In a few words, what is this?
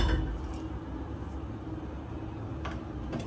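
gas stove igniter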